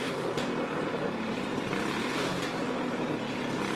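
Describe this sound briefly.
Predator 212 single-cylinder engine with a Mikuni carburetor running, fitted with a 27.5 jet and a drilled-out main jet. It runs steadily and is revved up and down a few times.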